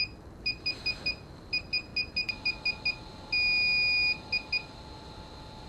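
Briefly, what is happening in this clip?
DJI Phantom 4 remote controller beeping as its firmware upgrade begins.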